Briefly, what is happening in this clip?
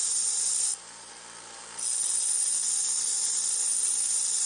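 Small grinding wheel grinding down the metal frame of a Marx toy train car to level it. The grinding comes as a loud high hiss in four long passes, each broken off as the piece comes away from the wheel, with the motor still humming in the pauses.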